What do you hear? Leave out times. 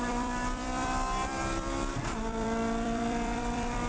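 Race car's engine at high revs heard from inside its stripped cabin.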